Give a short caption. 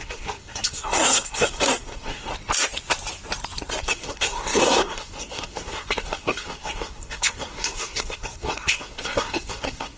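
Close-up eating sounds of spicy noodles and sausage: steady chewing and mouth clicks.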